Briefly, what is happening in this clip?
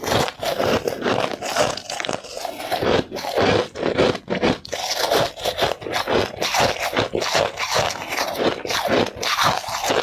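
A person biting and chewing white balls of ice, a continuous run of brittle, crackly crunches.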